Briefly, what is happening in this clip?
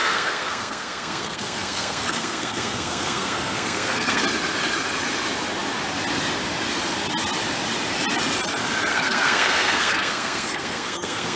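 Freight train of container wagons rolling past at close range: wheels clattering and squealing on the rails.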